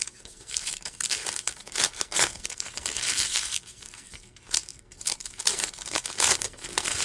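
Trading card pack wrappers crinkling and rustling in irregular bursts as sealed packs are handled and cards are sorted.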